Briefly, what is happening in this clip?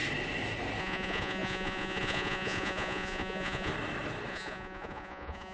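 Electric train running.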